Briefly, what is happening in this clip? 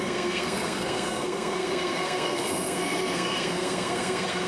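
Long freight train of empty steel wagons rolling past close by, a loud steady rumble with the wheels squealing in several held high tones.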